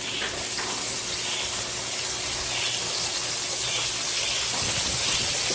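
Flour-dredged quail frying in a pan of hot oil: a steady sizzle with small crackles and pops.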